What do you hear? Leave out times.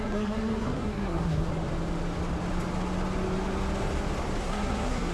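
2007 VW GTI's turbocharged 2.0-litre four-cylinder engine heard from inside the cabin while lapping a track, its pitch rising and falling as it accelerates and lifts for corners, over steady wind and road noise.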